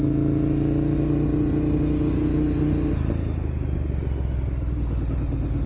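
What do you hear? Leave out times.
Ducati Monster 1100 EVO's air-cooled L-twin engine through a Termignoni exhaust, under way.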